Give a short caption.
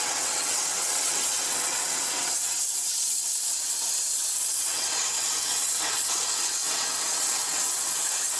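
Gas brazing torch flame hissing steadily as a bicycle frame's bottom bracket lug is brazed.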